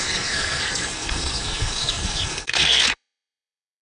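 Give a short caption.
Birds chirping over faint outdoor background noise.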